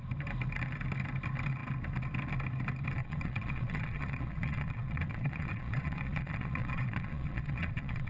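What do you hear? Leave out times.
Steady rush of wind and water on a GoPro camera mounted on an A-Class catamaran sailing fast, with water spray hitting the camera and a deep rumble.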